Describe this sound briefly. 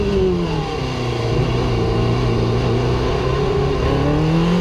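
Sport prototype race car's engine heard from an onboard camera, revving up and down through the gears as it accelerates and brakes between corners.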